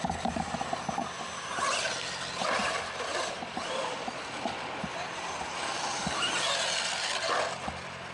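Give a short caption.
A 2.2-scale radio-controlled monster truck running on a dirt track, its motor whirring, with several sharp knocks and clatters from jumps, landings and tumbles.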